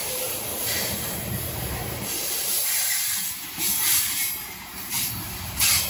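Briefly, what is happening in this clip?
Covered hopper cars of a freight train rolling past: a steady rumble and hiss of steel wheels on rail, with irregular clicks.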